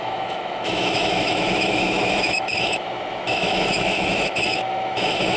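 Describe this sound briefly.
Small benchtop metal lathe running, a steady motor whine under the scraping of the cutting tool on a bushing held in the chuck.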